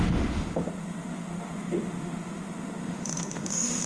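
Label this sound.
river ambience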